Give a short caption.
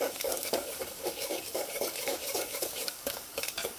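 A spoon stirring and scraping a tadka of garlic cloves, green chillies and curry leaves frying in oil in a metal pot, with repeated scrapes and clinks over a steady sizzle.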